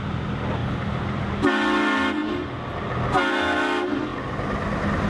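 Heavy Scania cement mixer truck with its diesel engine running, and two blasts of a truck air horn, each under a second long, the second about a second and a half after the first.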